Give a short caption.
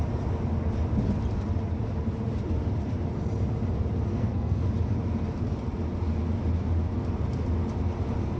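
Steady engine drone and road noise heard from inside a vehicle's cabin cruising at highway speed.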